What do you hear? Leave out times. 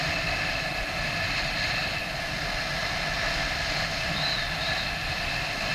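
Steady rush of air over the camera during paraglider flight, an even noise with a faint whistle of held tones in it.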